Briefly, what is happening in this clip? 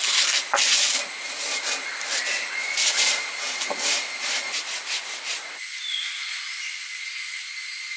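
Stone roller of a traditional stone grinding slab crushing dry rusk into crumbs.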